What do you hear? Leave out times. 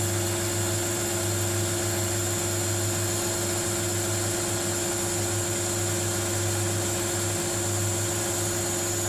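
Weiler Matador lathe running at 1800 rpm while a carbide insert takes a light turning cut in the gear blank, throwing stringy chips.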